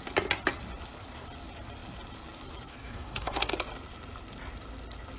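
A spoon scraping and tapping thick coconut paste off into a stainless steel pot of simmering onion and tomato: a few clicks about half a second in, then a quick rattle of taps around three and a half seconds in, over a steady low hiss from the pot.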